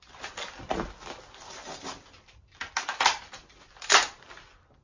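Replica Howa Type 89 rifle being reloaded by hand: a series of rattles and clicks as the magazine is handled, then sharp snaps about three and four seconds in, the last the loudest.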